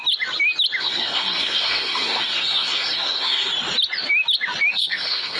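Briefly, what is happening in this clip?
Wild birds calling.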